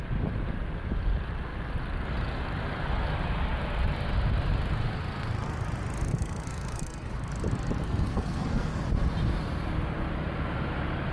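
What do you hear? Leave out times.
City street traffic heard from a moving motorbike: a steady rumble of engines and road noise, with wind gusting on the microphone.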